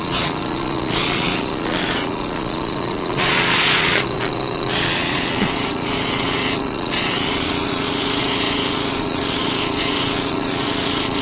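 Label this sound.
airbrush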